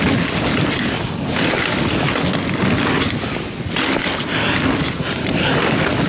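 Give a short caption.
Rocky Mountain Instinct A10 full-suspension mountain bike ridden down a dirt trail: a steady rolling noise from the tyres.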